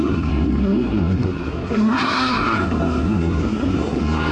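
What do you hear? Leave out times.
Subaru STI race car's engine heard from inside the cabin at racing speed.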